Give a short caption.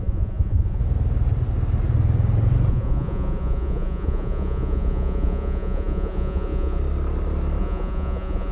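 Road noise from a motor scooter being ridden through town traffic: a steady low rumble, with a few brief swells as other vehicles go by.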